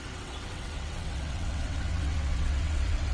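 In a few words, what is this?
truck engine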